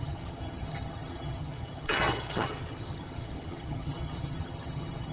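Metal kitchen utensils clinking against a cooking pot: two sharp clatters about one and a half seconds in, half a second apart, over a low steady hum.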